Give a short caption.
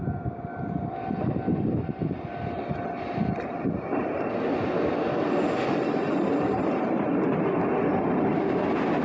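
A Sangi Railway 270 series narrow-gauge electric train approaches slowly and rolls past, growing steadily louder.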